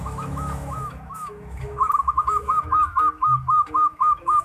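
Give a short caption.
A bird calling.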